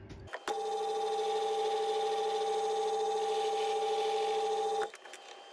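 Small metal lathe switched on with a click and running with a steady hum and hiss while facing the end of a steel grub screw held in the three-jaw chuck, then cut off abruptly about five seconds in.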